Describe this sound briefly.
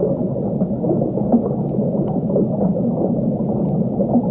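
Steady, muffled underwater rumble and gurgle with no high end, broken by a few faint scattered ticks.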